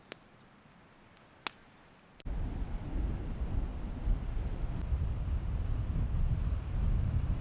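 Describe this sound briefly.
Strong wind buffeting the microphone.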